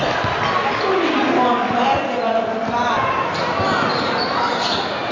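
Crowd of spectators talking and shouting over one another, with a basketball bouncing on a hardwood court.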